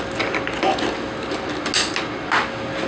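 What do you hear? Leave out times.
Clicks and knocks of a Soul of Chogokin GoldyMarg toy robot figure being handled: parts clicking into place and the figure knocking on the tabletop as it is stood up.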